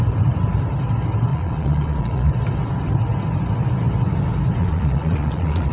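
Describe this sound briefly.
Car interior noise while driving: a steady low rumble of engine and tyres on the road, heard from inside the cabin.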